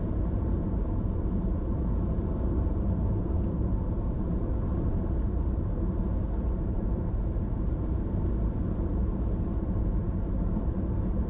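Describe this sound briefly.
Steady driving noise heard inside a car's cabin: the tyres on a wet road and the engine make a constant low rumble with a faint even hum.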